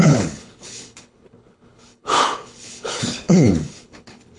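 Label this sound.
human voice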